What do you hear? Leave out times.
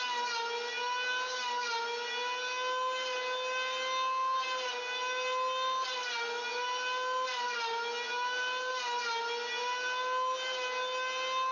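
Small corded electric hand planer running with a steady high whine.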